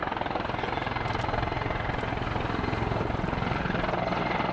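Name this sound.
jet, helicopter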